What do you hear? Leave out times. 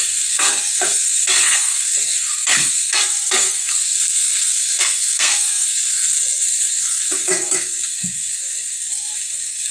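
Sliced garlic and onion sizzling in hot oil in a stainless steel frying pan, with a metal spoon clinking and scraping against the pan as they are stirred.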